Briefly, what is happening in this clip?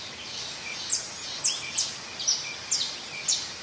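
Forest ambience.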